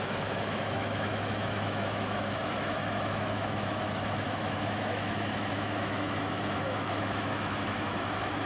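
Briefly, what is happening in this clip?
WD102PRO rice combine harvester running steadily under load as it cuts standing rice: an even, unbroken engine and machinery drone.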